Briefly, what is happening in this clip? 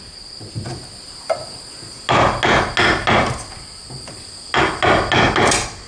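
Hammer driving a wood chisel into a wooden door post, cutting a mortise.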